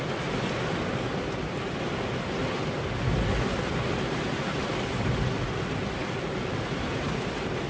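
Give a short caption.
Rain falling steadily, a dense even hiss.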